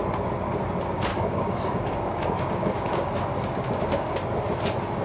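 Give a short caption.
Class 197 diesel multiple unit running at speed, heard from inside the carriage: a steady rumble and hum of wheels on rail, with scattered clicks over rail joints.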